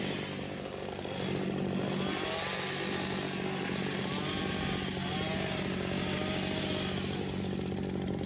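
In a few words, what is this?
hedge trimmer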